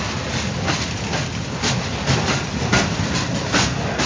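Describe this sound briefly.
A freight train of tank wagons rolling past close by, with a steady rumble and frequent sharp clacks from the wheels on the rails.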